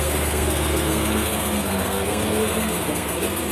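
An engine running steadily, its pitch shifting up a little about halfway through.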